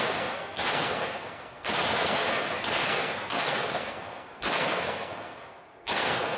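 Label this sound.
rifle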